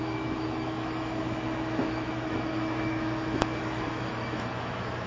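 Steady machinery hum with a faint high whine around a parked Antonov An-24 on the apron. There is a single sharp click about three seconds in.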